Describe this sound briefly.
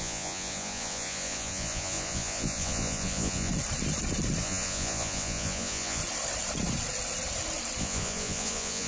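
Shallow water running over a sandy, pebbly bed: a steady rushing, trickling flow.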